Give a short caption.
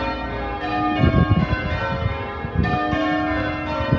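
Church bells ringing a peal, many bells struck one after another in a steady, unbroken sequence, typical of change ringing. Low thuds and rumbles on the microphone come and go underneath.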